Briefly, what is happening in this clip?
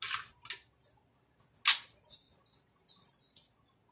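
Sharp plastic clicks, about twenty spread out one at a time, from the mechanism of a hand-held LEGO brick pistol being worked by hand, with a few dull handling thumps. Short, rapid, high chattering runs come in between the clicks.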